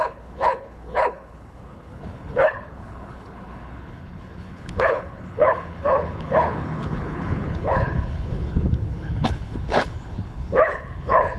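A dog barking repeatedly: short barks in quick runs of three or four, with pauses of a few seconds between runs. A low rumble swells in the middle, with two sharp clicks.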